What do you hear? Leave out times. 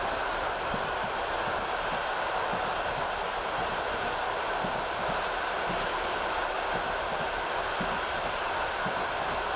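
Passenger train running at speed on the Trans-Siberian railway, heard from inside the carriage: a steady rushing noise of wheels on rails and air streaming past, with no clear rhythm of rail-joint clicks.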